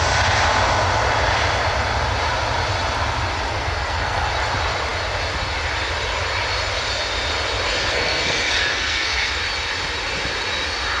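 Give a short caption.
Airbus A319's twin IAE V2500 turbofan engines spooling up to takeoff thrust.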